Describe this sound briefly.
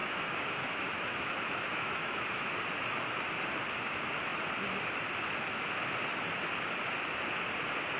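Shallow rocky stream rushing steadily over a small cascade.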